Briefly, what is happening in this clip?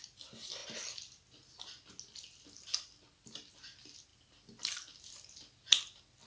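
Close-miked chewing of hand-eaten rice and dal: many short, irregular wet mouth clicks, with a few crisper crunches.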